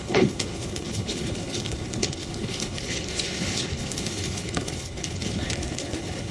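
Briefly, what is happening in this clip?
Newly lit kindling fire crackling and hissing in a metal fire bowl, with dense small ticks and pops.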